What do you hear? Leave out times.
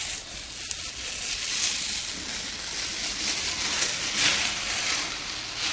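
Green FrogTape painter's tape being peeled back off a plywood subfloor and away from wet paint: a continuous noisy rip, swelling louder now and then.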